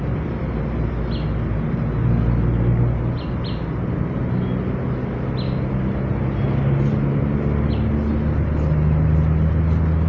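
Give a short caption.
An engine runs steadily with a low hum whose pitch shifts a little now and then. Short, high bird chirps come through at intervals.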